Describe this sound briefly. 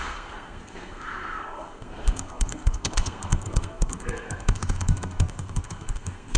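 Fast typing on a computer keyboard.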